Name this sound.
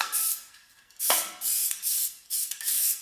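spray can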